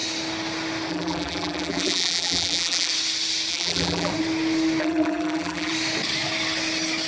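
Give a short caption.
Automatic evaporator core assembling machine for refrigerator and freezer cores running: a steady hum with spells of hissing and a few knocks.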